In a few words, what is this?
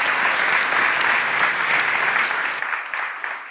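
applause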